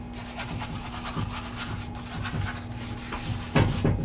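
Charcoal rubbed across drawing paper in many quick, repeated shading strokes, a dry scratchy rubbing. A brief thump near the end.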